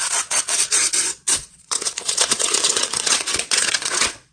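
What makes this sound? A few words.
plastic wrapper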